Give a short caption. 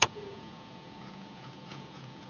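Kitchen knife cutting on a wooden chopping board: sharp, irregular knocks as the blade meets the board, some coming in quick clusters of two or three, while a chayote is cut up.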